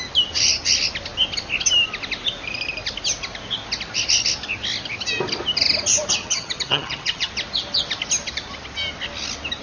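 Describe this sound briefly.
Male common linnet singing.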